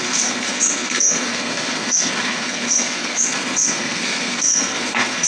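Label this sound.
squeaks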